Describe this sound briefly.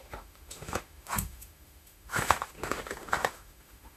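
Small cardboard gift box handled and turned over in the hands: faint, scattered rustles, scrapes and clicks of cardboard and paper.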